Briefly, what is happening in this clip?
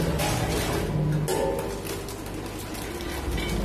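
Small-pouch packing machine running: a steady low hum under a rapid, uneven clatter of filled pouches tumbling onto its stainless-steel chutes and hoppers.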